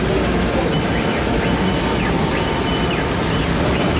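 Steady loud din of running machinery in a large exhibition hall: a dense, even noise, with a faint high tone that repeatedly rises, holds and drops back.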